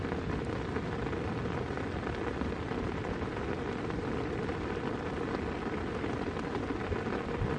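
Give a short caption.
Steady hiss of rain.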